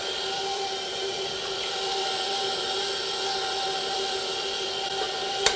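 Electric stand mixer running steadily with a paddle attachment, beating butter, sugar and eggs, with a steady motor whine. Near the end a single sharp knock as an egg is cracked.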